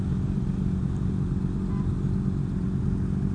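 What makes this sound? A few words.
motorcycle engine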